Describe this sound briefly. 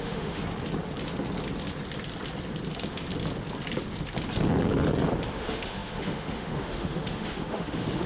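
Heavy rain falling steadily.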